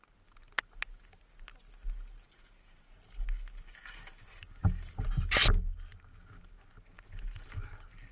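Scattered knocks, scuffs and scrapes as a dirt bike is hauled by hand over rocks, with a louder noisy rush about five seconds in and a low rumble on the microphone.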